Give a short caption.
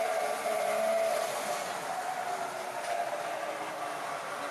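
Model railway train running round the layout: a steady whine from the locomotive's motor over the rumble of wheels on the track.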